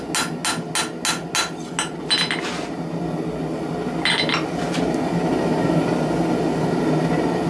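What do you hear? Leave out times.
Hand hammer striking hot 1084 steel on an anvil, forging a knife blade.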